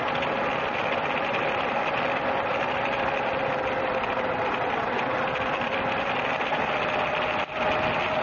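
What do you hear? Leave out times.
Yamaha XT250's single-cylinder four-stroke engine running steadily while riding.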